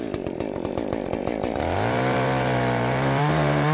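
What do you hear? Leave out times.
Stihl MS 201T top-handle chainsaw revving up and cutting wood, its engine pitch wavering as it bogs and recovers under load in the cut.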